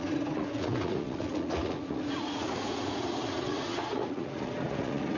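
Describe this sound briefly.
Palax KS35 firewood processor running. Its 15-inch hydraulic chainsaw cuts through logs in spells of louder hissing that start and stop several times, over the steady noise of the machine, with a humming tone coming and going.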